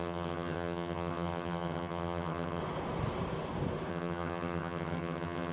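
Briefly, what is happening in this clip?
Boeing 747-8F jet engines at takeoff thrust, a steady rushing engine noise with a low rumble and no rise or fall.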